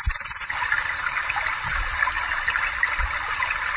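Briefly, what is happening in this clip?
Birds chirping over a steady hiss: several quick runs of high chirps.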